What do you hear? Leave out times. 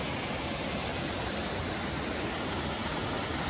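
Steady rush of a mountain creek pouring over a small rocky cascade.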